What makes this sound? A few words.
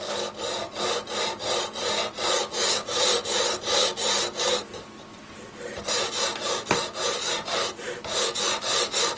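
knife sharpener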